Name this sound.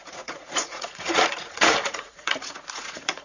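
plastic packaging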